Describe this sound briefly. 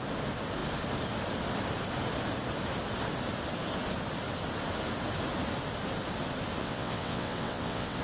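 A river in flood after heavy rains pouring over rocky falls and rapids: a loud, steady rush of whitewater.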